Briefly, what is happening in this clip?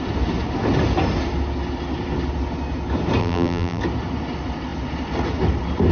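Garbage truck working unseen.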